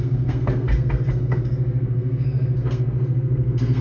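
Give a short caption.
Elevator car running between floors: a steady low hum and rumble with scattered clicks and rattles.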